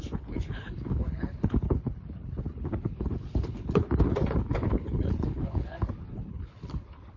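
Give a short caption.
Gusting wind rumbling on the microphone on a small open boat at sea, rising and falling in strength, with the wash of the sea around the hull.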